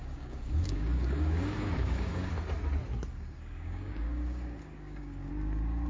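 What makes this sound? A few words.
car engine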